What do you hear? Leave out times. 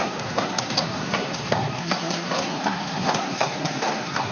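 Hoofbeats of a two-year-old Quarter Horse moving on the dirt footing of an indoor arena, in a steady, even rhythm.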